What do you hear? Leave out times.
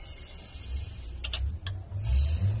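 Mechanical clicks and rasping as the engine is turned over by hand at the crankshaft pulley, bringing the next cylinder up for valve clearance adjustment.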